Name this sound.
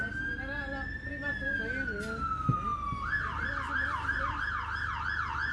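siren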